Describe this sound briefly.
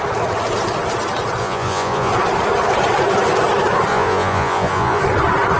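Steady rush of wind and tyre noise from a cruiser bicycle being ridden, picked up by a camera mounted on the bike.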